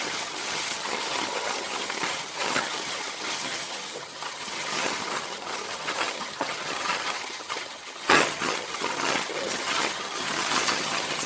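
Bubble wrap and plastic packaging rustling and crinkling as hands dig through a cardboard box, with many small crackles and one sharper, louder crackle a little past seven and a half seconds in.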